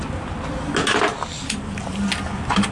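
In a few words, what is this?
drill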